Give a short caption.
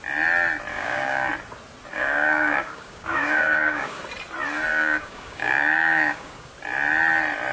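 Tamaraw (Mindoro dwarf buffalo) calling.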